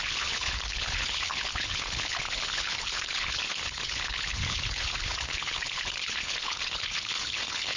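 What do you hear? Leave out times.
Water gushing steadily from the trailer's holding-tank drain outlet and splashing onto concrete, as the tank is emptied of the water used to leak-test it.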